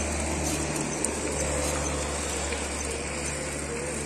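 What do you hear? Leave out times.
Wind rushing over a phone microphone on a moving bicycle, with road noise.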